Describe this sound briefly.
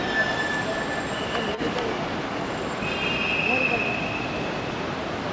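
Steady din of a busy airport drop-off area: traffic and crowd noise with no let-up, crossed by a few brief high squeaks.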